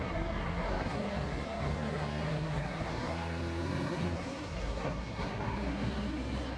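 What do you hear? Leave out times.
Heavy diesel engines of tandem dump trucks and paving machinery running.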